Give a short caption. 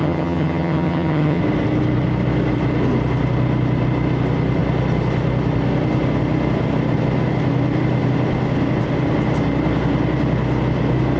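HOT7000-series diesel railcar heard from inside the passenger cabin: a steady low engine drone.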